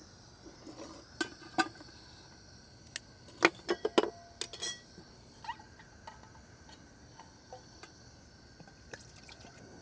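A metal cook pot and lid clinking and knocking as they are set on a small gas-canister backpacking stove, with a cluster of sharp metallic knocks and short ringing in the middle, over a faint steady hiss from the lit burner. Near the end, liquid is poured from a bottle into a bowl.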